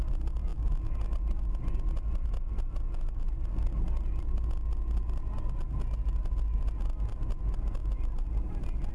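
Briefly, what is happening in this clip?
A motor vehicle running with a steady low rumble, with a faint, steady high whine above it.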